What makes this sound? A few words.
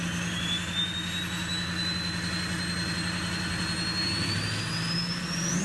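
diesel engine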